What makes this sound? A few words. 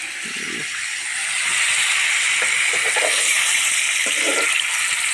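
frying oil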